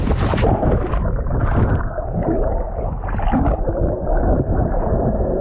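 Wind and water splashing at the surface. From about half a second in, bubbles and gurgling are heard muffled from under the water as a swimmer goes down beside the hull.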